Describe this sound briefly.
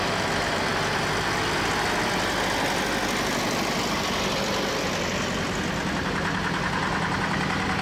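Engines of vintage farm tractors and an old truck running at low speed as they pass one after another, a continuous engine sound that changes in pitch as each vehicle goes by.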